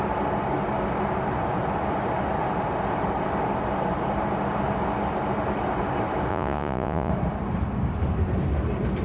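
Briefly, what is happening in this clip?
MTR Disneyland Resort Line M-Train running between stations, heard from inside the carriage: a steady rumble of wheels on track.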